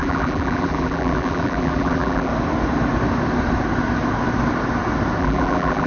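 Steady outdoor night ambience: a constant low rumble under a faint hiss and a faint steady hum, with no distinct events.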